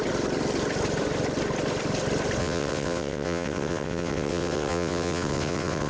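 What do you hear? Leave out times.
Small motor of a wooden dugout canoe running steadily at an even pitch, driving the canoe along, with water and wind noise underneath.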